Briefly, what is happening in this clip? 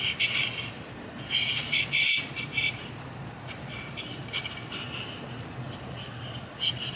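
Irwin Quick-Grip bar clamps coming off a glued wooden workpiece and being set down.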